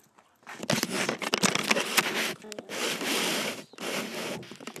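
Shirt fabric rubbing and scraping against the phone's microphone as the phone is handled, in three rough stretches with crackles and knocks, starting about a second in.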